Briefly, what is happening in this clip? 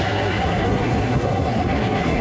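Ex-JR 205 series electric commuter trains running over a level crossing: dense wheel and running noise.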